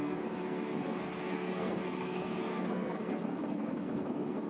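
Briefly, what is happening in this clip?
Small boat's outboard motor running at a steady cruising speed as the boat travels, its pitch and loudness holding even throughout.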